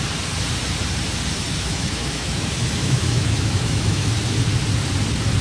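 Steady, loud hiss of gas venting from Relativity Space's Terran 1 rocket as it stands fuelled on the launch pad.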